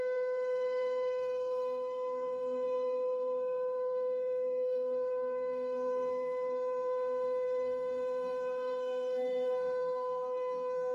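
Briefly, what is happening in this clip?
Federal Signal 508 electromechanical rotating siren sounding its steady alert signal: one loud, unbroken, high tone held at a constant pitch. The volume swells and fades gently as the rotating horn sweeps around.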